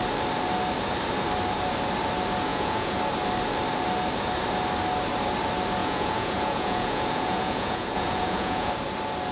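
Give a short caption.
Steady rushing air with a steady whine from a truck-cab paint booth, where robot spray painters work and the booth's ventilation runs. The level steps slightly up and down a few times.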